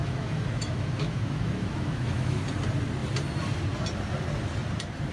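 A steady low rumble, with scattered light metallic clicks as a T-handle socket wrench works the head bolts of a small electric water pump.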